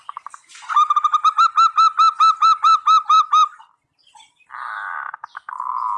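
Local zebra dove (perkutut) singing: a rolling, purring trill that breaks into quick stutters, then a run of about a dozen clear arched coo notes, some four or five a second, and a second rolling trill near the end.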